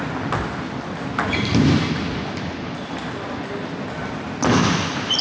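Table tennis ball striking paddles and the table: scattered light ticks, then louder knocks about one and a half seconds in and near the end as play gets going. A brief high squeak comes near the end.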